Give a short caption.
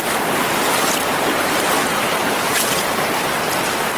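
River water rushing over shallow rock shoals and ledges: a steady rush of small rapids.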